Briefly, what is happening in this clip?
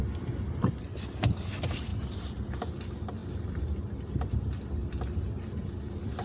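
Inside a vehicle driving slowly over a snow-packed, rutted road.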